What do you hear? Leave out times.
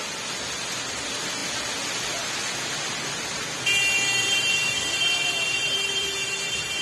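Heavy rain falls steadily on a flooded street as vehicles drive through the water.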